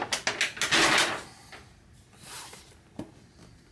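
Cardboard packaging rustling and scraping as a large boxed book is slid and lifted out of it. The noise is busiest in the first second and a half, then dies away, with a small click and a light knock near the end.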